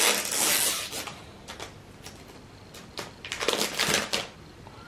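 Clear plastic shrink-wrap being torn and peeled off a phone box, crinkling: a loud burst of crinkling in the first second, scattered crackles after, and another stretch of crinkling about three and a half to four and a half seconds in.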